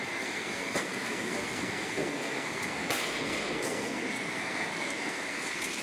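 Tornado winds blowing loud and steady, with a few sharp knocks through them, the loudest about three seconds in.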